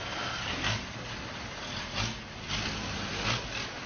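Long-tail boat's stern-mounted engine running steadily as the boat motors past on the canal.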